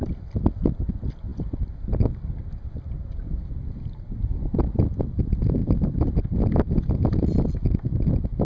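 Wind buffeting the microphone in an uneven low rumble, with small waves slapping and lapping against a plastic kayak's hull.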